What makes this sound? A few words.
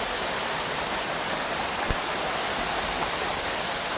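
creek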